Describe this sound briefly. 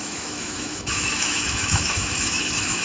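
Cooking oil sizzling, heard through a laptop's speaker: a steady sizzle of karipap deep-frying.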